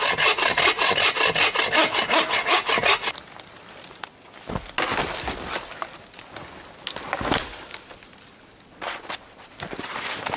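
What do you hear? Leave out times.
A dry, dead hardwood log being wrenched by hand.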